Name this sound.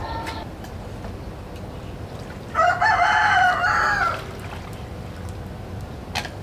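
rooster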